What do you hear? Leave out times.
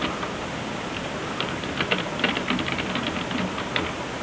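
Typing on a Reudo RBK-2200BTi folding Bluetooth keyboard: runs of quick key clicks in irregular bursts with short pauses, over a steady background hiss.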